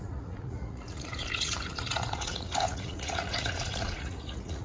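A mixture of milk, melted butter and egg being poured from a bowl into a well in flour in a steel mixing bowl: faint pouring and dripping, starting about a second in.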